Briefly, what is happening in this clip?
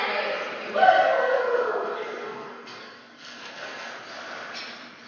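A dog barking and yelping.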